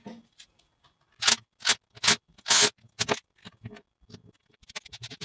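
Plastic and metal parts of a partly disassembled HiKOKI 36V cordless impact wrench being handled: five short scraping strokes, then a fast run of small clicks near the end.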